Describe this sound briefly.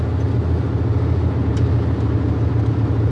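An old truck's engine running steadily: a low, even drone.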